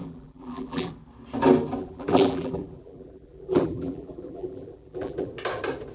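Hand work on car trim: a series of irregular light knocks and clunks as parts and a screw are fitted to the car body.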